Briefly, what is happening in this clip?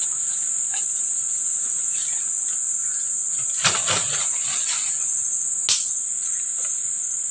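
Steady high-pitched drone of insects, with soft rustling of leaves and twigs as someone handles them.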